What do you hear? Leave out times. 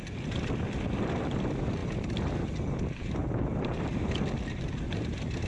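Mountain bike descending a dirt forest trail: steady wind rush on the microphone with tyre rumble, and scattered knocks and rattles from the bike over bumps.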